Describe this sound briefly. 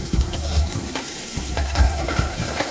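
Hot oil sizzling in a frying pan, with a wooden spatula scraping and clinking against the pan as a piece of fried chicken is lifted out onto a plate.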